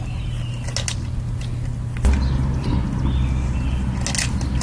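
Low outdoor rumble that swells after a single knock about two seconds in, with a few faint clicks about a second in and again near the end.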